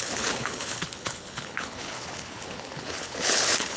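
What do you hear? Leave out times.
Footsteps and rustling in dry grass and brush, irregular and crackly.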